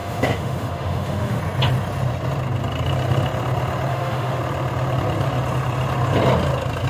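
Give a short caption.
Belarus tractor's diesel engine running steadily while it works its hydraulic front loader, lifting and dumping straw.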